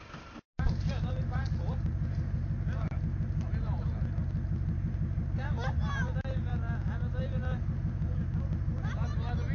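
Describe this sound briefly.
A motor vehicle's engine running steadily and loudly.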